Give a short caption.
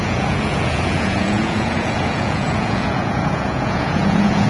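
Road traffic on a busy multi-lane city street: several car engines running and tyres passing, a steady hum with engine notes swelling now and then.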